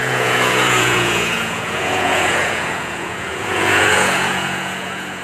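A motor vehicle's engine running, with a hiss that swells and fades a few times like traffic passing.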